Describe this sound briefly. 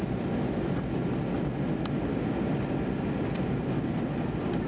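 Airbus A320 cabin noise in flight: the steady low rumble of the engines and rushing airflow, heard from a seat over the wing.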